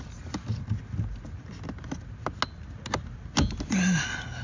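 Small plastic clicks and handling noise as the blower transistor's wiring connector is worked loose and unplugged, with one sharp snap about three and a half seconds in. A man's voice makes a short low sound just after.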